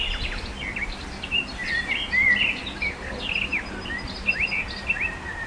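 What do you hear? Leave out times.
Songbirds singing in quick, chirpy warbling phrases, in three bouts with pauses between them, over a faint steady outdoor hiss.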